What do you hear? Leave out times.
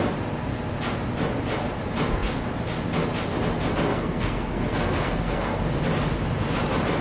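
A projected film's soundtrack playing into the room: a steady rumbling, clattering noise full of short clicks.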